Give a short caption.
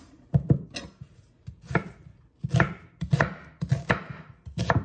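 Chef's knife chopping an onion on a wooden cutting board.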